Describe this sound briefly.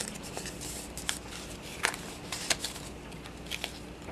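Paper and card being handled: soft rustling with scattered light clicks and ticks as a paper envelope is folded shut and cardstock tags are shuffled and set down.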